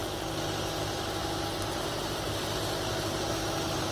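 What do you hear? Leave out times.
Carlton tracked stump grinder's engine running at a steady pitch while the machine drives on its tracks, with a few short swells of higher-pitched hiss.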